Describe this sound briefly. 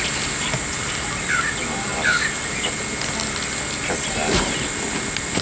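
Steady high-pitched insect drone.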